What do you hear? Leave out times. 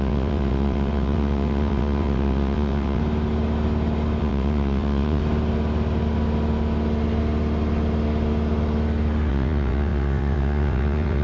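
Cessna 172R's four-cylinder Lycoming engine and propeller running steadily in flight, heard from inside the cabin as a loud, even drone with a strong low hum.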